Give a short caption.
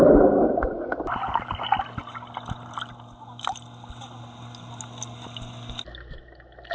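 pBone plastic trombone played underwater, heard through the water.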